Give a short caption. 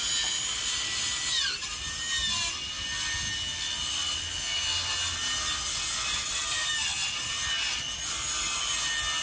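Corded circular saw running and cutting through a sheet of OSB, a steady high whine that dips in pitch now and then as the blade takes load in the cut.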